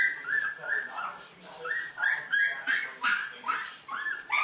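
Several young puppies whining and yelping in quick succession, short high-pitched cries about two or three a second.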